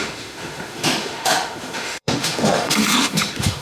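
A dog whimpering and making small noises, broken by an abrupt cut about two seconds in, followed by knocks and rustling as the camera is handled.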